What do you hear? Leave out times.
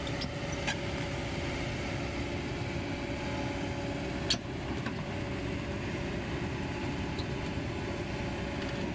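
Kobelco SK200 excavator's diesel engine running steadily under load as the machine crawls on its tracks up the tilted deck of a self-loader truck. A steady tone runs over the engine, with a few sharp clanks here and there.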